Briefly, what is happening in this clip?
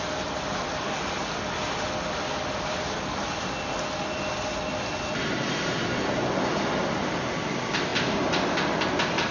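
HDPE film recycling washing line running: steady, loud machinery noise with water churning in the hot washing tank.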